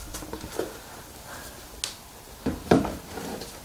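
A few faint, light clicks and knocks over quiet room tone, the loudest about three seconds in.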